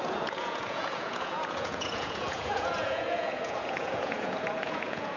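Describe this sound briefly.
Indistinct voices echoing in a large sports hall.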